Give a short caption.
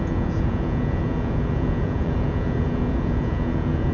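Jet airliner cabin noise in flight: a steady roar of engines and airflow, with a low drone and a faint high whine held constant throughout.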